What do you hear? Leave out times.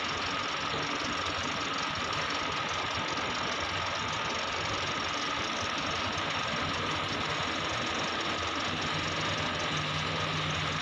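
Diesel engine of an XCMG XE370CA crawler excavator running steadily as the machine digs ore and swings loads into a dump truck.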